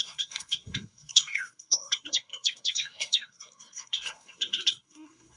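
Java sparrows calling, a run of many short, high chirps. A low thump comes about half a second in.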